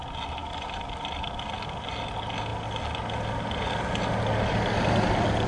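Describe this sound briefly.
Wind over the microphone and steady rolling noise of a Space Scooter step scooter in motion.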